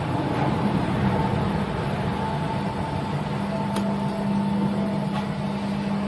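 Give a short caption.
Steady mechanical hum of vehicle engines and ventilation on a ro-ro ferry's enclosed car deck, heard from inside a waiting car.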